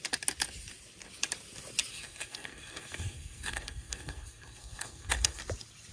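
Irregular light clicks, crackles and rustling from handling the black poly drop pipe and taped pump wire as they are fed down a well casing, with a couple of louder knocks about halfway through and near the end.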